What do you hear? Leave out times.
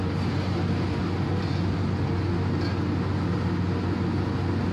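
Steady loud roar with a constant low hum from a commercial kitchen's gas range, running at high heat under a stockpot.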